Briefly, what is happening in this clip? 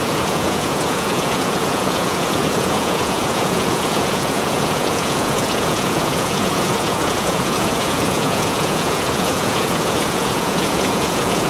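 Steady rain falling, an even, unbroken wash of drops at a constant level.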